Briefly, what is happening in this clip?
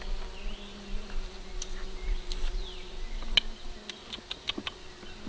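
Honey bees buzzing in a steady hum around an opened nuc box, with a few sharp clicks and scrapes as a hive tool pries at the glued-in wooden frames. A steady low rumble sits underneath.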